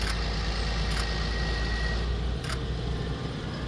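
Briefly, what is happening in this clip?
Diesel engine of a large farm tractor running steadily as it drives closer, a low rumble that grows slightly louder.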